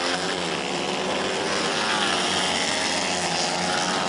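110cc racing kart engines running at high revs, their pitch falling and rising a few times as the karts pass and brake through a corner.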